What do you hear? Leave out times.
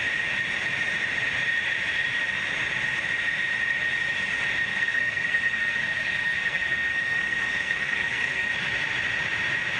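Jet engines of military aircraft running on the ground, a steady high whine over a rushing hiss.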